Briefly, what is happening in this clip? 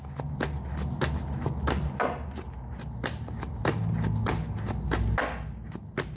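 A deck of tarot cards being shuffled by hand: a quick patter of card flicks.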